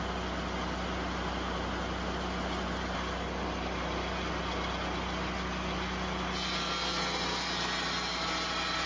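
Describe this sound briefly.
Lucas swing-blade portable sawmill running, its engine holding a steady note under load as the circular blade saws lengthwise along a log.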